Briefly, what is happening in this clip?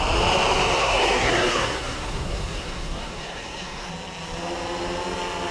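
Small electric quadcopter (Hoverthings Flip Sport FPV) lifting off.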